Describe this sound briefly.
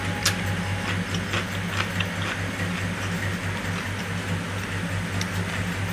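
Eating sounds while eating by hand.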